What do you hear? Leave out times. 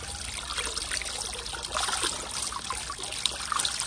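Water splashing and trickling in a basin as a whole raw chicken is rinsed by hand.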